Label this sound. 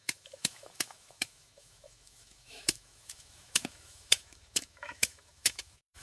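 clicks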